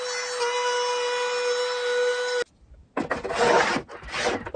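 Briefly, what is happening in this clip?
Compact trim router running at high speed, milling a slot into plywood; its steady whine dips slightly in pitch when the bit loads in the cut.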